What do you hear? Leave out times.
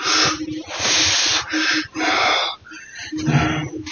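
A man breathing hard and fast in a steady rhythm, short forceful breaths in and out, while doing a long set of bodyweight squats.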